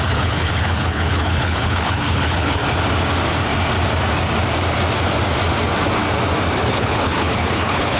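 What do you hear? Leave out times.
Freight train hauled by several diesel-electric locomotives passing close by, their engines making a steady, loud low drone over the noise of the train on the rails.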